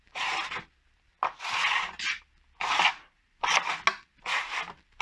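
A lead bending tool is rubbed in repeated rasping strokes along an aluminium threshold strip, about five strokes with short gaps between them, as the strip is folded over to a right angle against a clamped hardwood batten.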